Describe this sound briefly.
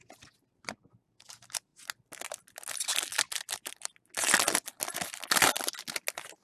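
Foil wrapper of a Topps Chrome baseball card pack crinkling and tearing as it is opened, after a few light clicks of cards being handled.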